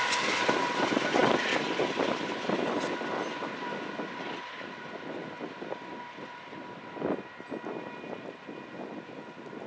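Union Pacific freight train of covered hopper cars rolling away, its wheel rumble and rattle fading steadily, with a single clank about seven seconds in. Steady high ringing tones from the grade-crossing warning signals sound over it.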